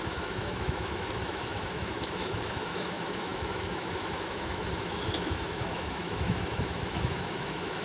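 Steady low background rumble with a few light clicks scattered through it.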